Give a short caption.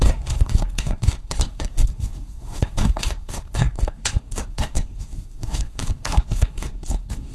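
A tarot deck being shuffled by hand.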